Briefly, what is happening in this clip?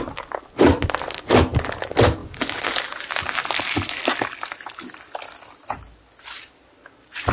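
Hands kneading, pressing and stretching a beaded slime, giving rapid crackling and crunching pops as the beads and trapped air are squeezed.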